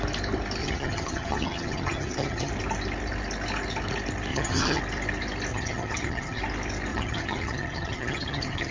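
Aquarium filter water trickling steadily with small drips, with one short knock about halfway through.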